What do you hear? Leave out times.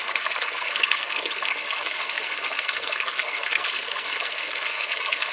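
A thin stream of spring water pouring from a pipe and splashing steadily into a shallow pool.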